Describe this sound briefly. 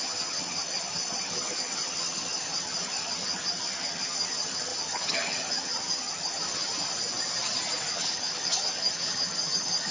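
Steady, high-pitched chorus of insects: a continuous shrill tone with a faster pulsing buzz just beneath it.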